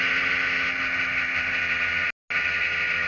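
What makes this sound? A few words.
race car engine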